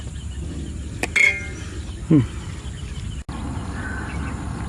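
Metal spatula knocking against a steel vessel while mixing a thick snail batter, with one sharp ringing clang about one and a half seconds in, followed a second later by a short sound falling in pitch. After a cut near the middle, faint outdoor chirping over low background.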